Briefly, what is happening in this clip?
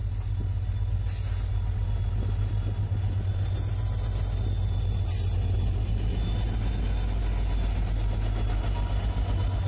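Indian Railways diesel locomotive running past slowly at the head of a passenger train, its engine a heavy low rumble that builds as it nears and eases as the coaches follow.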